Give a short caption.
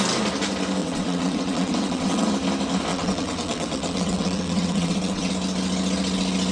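Harley-Davidson chopper's V-twin engine running steadily at a high idle with the choke pulled, just after a fresh start. The owner suspects the high idle comes from a cable he rerouted, now too tight.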